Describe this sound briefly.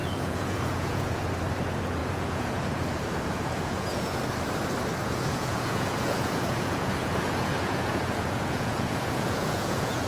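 Steady wind and water noise with a low steady hum from the passing lake bulk freighter.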